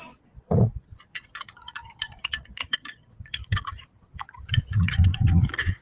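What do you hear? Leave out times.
A spoon stirring milk, clinking repeatedly against a glass with short ringing taps.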